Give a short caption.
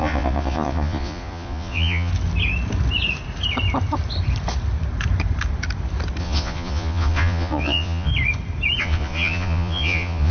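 Backyard hens clucking, with three bursts of short high-pitched calls, several quick notes each, and scattered light taps as they peck at a hanging birch-log treat.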